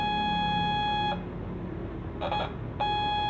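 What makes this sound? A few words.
horn speaker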